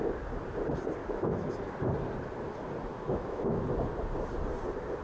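Aerial fireworks shells bursting at a distance: a string of irregular, dull booms, several close together at times, heard mostly as low, muffled thuds over a low rumble.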